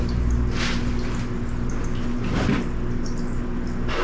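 Aquarium filter running: a steady low hum with water trickling. A few brief rustles of clothing being handled break in, about a second in, near three seconds, and at the end.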